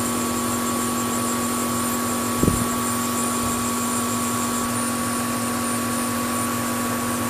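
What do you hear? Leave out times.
Steady electrical hum with a constant low tone and a thinner higher one, and a few soft low thumps.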